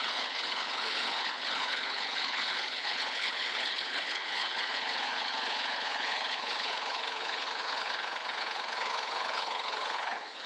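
Benchtop scroll saw running steadily while cutting through a thin sheet. It dies away about ten seconds in, followed by a single sharp knock.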